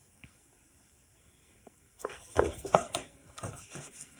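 A picture book's paper pages being handled and turned: a cluster of soft rustles and taps about two seconds in, lasting about two seconds.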